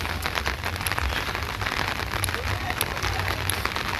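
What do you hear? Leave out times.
Steady rain falling on wet paving and the lake, a dense, even patter of drops, with a steady low rumble underneath.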